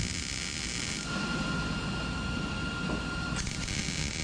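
MIG welder arc crackling as short welds are laid on a steel car hood panel. One weld runs for about a second at the start, and a second begins about three and a half seconds in with sharp snaps as the arc strikes.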